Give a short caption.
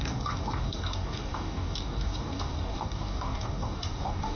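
Water of a small stream trickling, with a steady scatter of quick drips and plinks.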